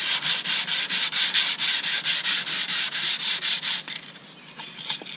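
Hand sanding with sandpaper on the black-painted rear taillight panel of a Nissan 300ZX, taking the paint back off: quick, even back-and-forth scratching strokes that stop about four seconds in.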